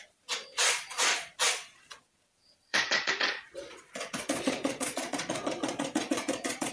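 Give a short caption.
Paintbrush scratching and dabbing on a polystyrene foam (thermocol) sheet.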